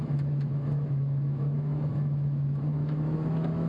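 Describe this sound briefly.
Car engine heard from inside the cabin while lapping a race track, its revs rising and falling slowly through the corners.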